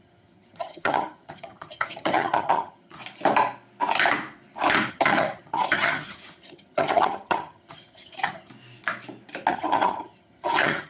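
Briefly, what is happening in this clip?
Plastic Speed Stacks sport-stacking cups clattering rapidly on a stacking mat as they are stacked up into pyramids and collapsed back down in quick runs of taps and knocks.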